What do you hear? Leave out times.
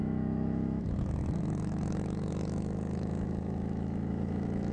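Harley-Davidson Street 500's liquid-cooled V-twin, heard from on the bike while riding.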